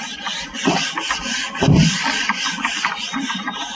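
A handheld eraser rubbing across a whiteboard in quick back-and-forth strokes, with one louder thump about two seconds in.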